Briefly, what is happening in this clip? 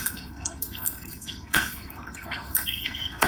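Large knife chopping a scaled rohu fish into steaks on a wooden log block.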